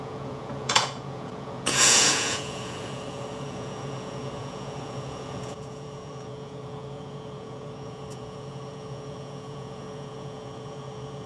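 A few sharp clicks of steel and tools being handled, a short hiss about one and a half seconds in, then a steady low machine hum from the TIG welding setup as the welder gets ready to weld the tube seam.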